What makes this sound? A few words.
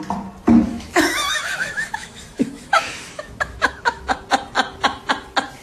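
laughter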